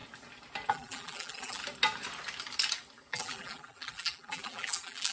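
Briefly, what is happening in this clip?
Wooden spatula stirring and tossing mussels in the shell with sliced leeks in a wok, giving irregular knocks and scrapes against the pan over a light sizzle.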